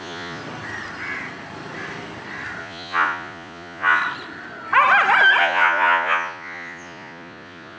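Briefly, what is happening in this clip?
Dogs yelping and whining in repeated short bursts.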